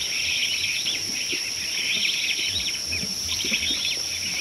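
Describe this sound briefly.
Bush ambience: a dense, continuous chorus of insects and chirping birds, with a steady high-pitched whine above it.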